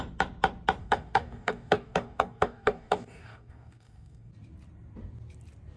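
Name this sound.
pouring liquid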